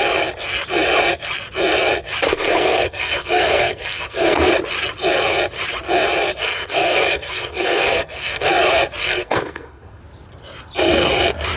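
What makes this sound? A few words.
chain file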